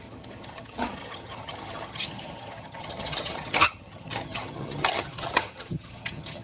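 A small plastic toy skateboard clattering and rolling over concrete as two puppies push it around: scattered irregular clicks and knocks, the loudest about four seconds in.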